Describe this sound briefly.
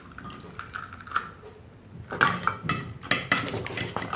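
Eggs cracked on the rim of a ceramic bowl.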